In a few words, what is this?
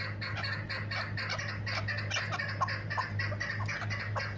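chukar partridge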